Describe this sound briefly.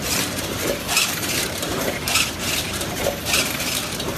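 Stainless steel wire mesh weaving loom running.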